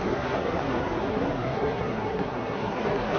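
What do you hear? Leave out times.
Ocean surf.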